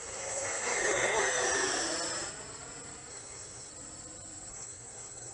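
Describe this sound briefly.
E-Flite Viper 90mm electric ducted-fan RC jet making fast passes at full throttle. Its whine swells as it comes by and drops in pitch as it goes away.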